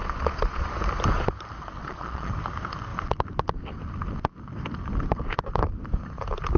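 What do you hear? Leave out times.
Heavy rain spattering on the camera as many sharp ticks over a steady hiss, with wind buffeting the microphone as a deep rumble.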